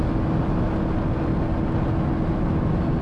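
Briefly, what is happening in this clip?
Husqvarna Svartpilen single-cylinder motorcycle cruising at a steady speed on the highway, its engine holding one steady note under heavy wind rush on the microphone.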